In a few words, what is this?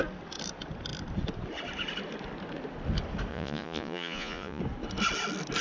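fishing reel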